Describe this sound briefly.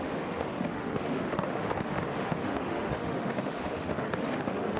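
Dense, unbroken crackle of many firecrackers and fireworks going off all around, countless overlapping bangs and pops with no let-up.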